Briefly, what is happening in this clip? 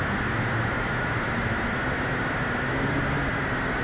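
JRC H8C quadcopter's motors and propellers in flight, recorded close up by the drone's onboard camera: a loud, steady whirring rush, with a faint motor tone underneath that shifts a little in pitch.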